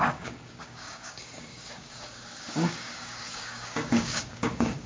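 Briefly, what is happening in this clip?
Wooden spatula stirring a thick, cooked chocolate cornstarch pudding in a pot.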